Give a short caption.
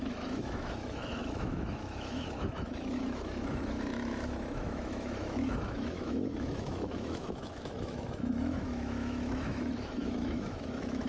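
Dirt bike engine revving up and down in short bursts at low speed as the bike is picked over rocks.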